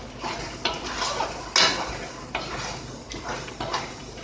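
Wooden spoon stirring and tossing spaghetti and sliced sausage in a large pot: soft scraping with scattered light knocks of the spoon against the pot, one louder knock a little before the middle.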